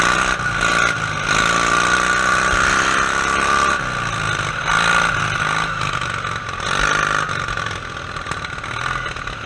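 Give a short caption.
Racing lawn tractor's Briggs & Stratton V-twin engine running hard, heard from on board.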